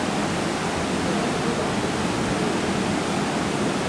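Steady rushing water noise in an indoor competition swimming pool: an even hiss at a constant level, with no single splash or stroke standing out.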